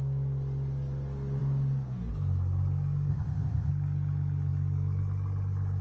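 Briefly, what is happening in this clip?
Turbocharged Toyota 2JZ straight-six in a 1965 Mustang idling.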